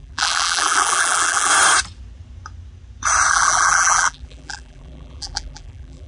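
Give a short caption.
Aerosol contact cleaner sprayed through an extension straw onto the metal leaf contacts of a small switch, cleaning off the dirt that keeps them from making contact. It comes as a series of short hissing spurts.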